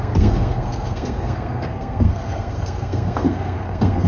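Footsteps on wooden deck boards: slow, dull thuds about every two seconds over a low steady hum.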